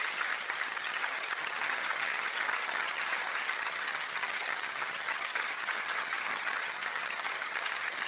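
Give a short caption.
A large audience applauding.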